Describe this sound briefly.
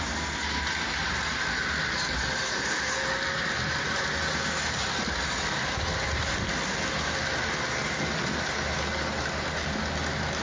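Model railway electric locomotive, a BR 151, running with a long block train of freight wagons.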